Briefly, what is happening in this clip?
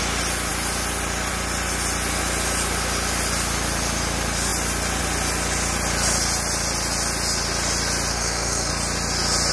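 Wood-Mizer LT35 portable band sawmill running steadily, its engine under load as the band blade saws lengthwise along a white oak cant.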